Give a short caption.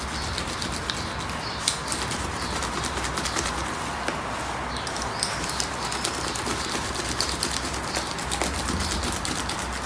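A small hand seam roller worked back and forth over a freshly glued drysuit zip, with many small irregular clicks and rubbing against the rubberised suit material, over a steady low hum.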